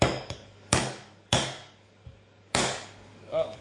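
A metal cross wrench used as a hammer strikes down sharply to drive a soldered EC5 bullet pin into its plastic connector housing, which is clamped in locking pliers. There are four main strikes, spaced unevenly over about three seconds, with lighter taps between them.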